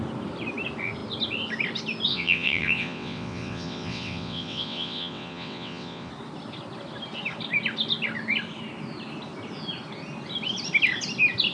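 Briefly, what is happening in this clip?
Several songbirds singing and chirping, a mix of varied short phrases.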